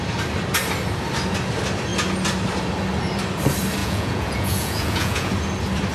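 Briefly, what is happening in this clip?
Mixed freight cars (gondolas, tank cars, covered hoppers) rolling steadily past close by: a continuous rumble of wheels on rail with irregular clicks over rail joints and occasional short, high-pitched wheel squeals.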